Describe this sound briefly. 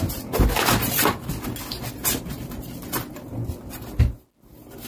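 Polystyrene foam being cut with a utility knife, snapped and rubbed by hand: irregular scratchy, squeaky scraping and crackling.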